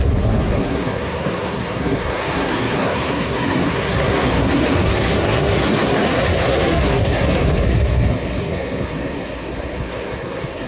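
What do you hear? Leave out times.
Ocean surf, waves breaking and washing in as a steady rushing noise.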